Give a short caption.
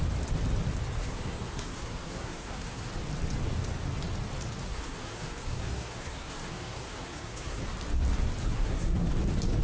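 Storm ambience.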